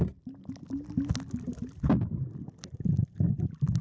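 Muffled underwater gurgling and knocking picked up by a submerged camera, with runs of short low gurgling pops in the first half.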